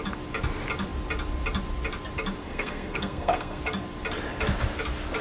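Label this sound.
ticking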